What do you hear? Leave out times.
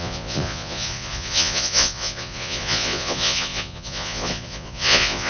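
A stiff paper letter crackling and rustling as it is handled and unfolded, in several short spells.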